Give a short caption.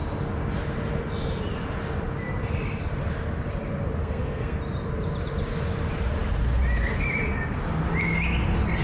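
Songbirds singing in woodland.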